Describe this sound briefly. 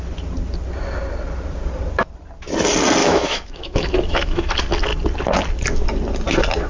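Close-miked mukbang eating sounds.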